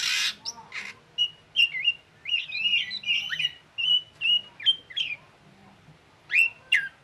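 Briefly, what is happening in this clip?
Drongo singing: a rapid, varied string of short whistled notes and chirps, broken by a couple of harsh rasping calls.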